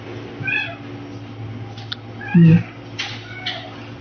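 An animal making several short, high-pitched calls, each rising and falling, about a second apart.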